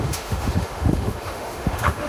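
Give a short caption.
Chickens clucking quietly, over low rustling and a few sharp clicks.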